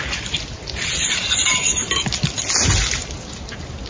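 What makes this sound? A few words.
footsteps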